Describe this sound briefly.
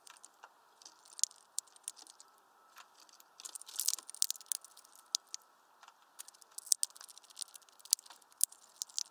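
Hawfinch cracking and husking sunflower seeds in its heavy bill: a string of irregular sharp clicks and crackles, often in quick clusters.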